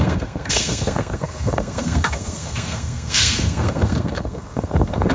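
Steel roller coaster car running along its track with a steady low rumble of wheels, and two short, loud hisses of released air about half a second in and again about three seconds in, typical of the ride's pneumatic brakes.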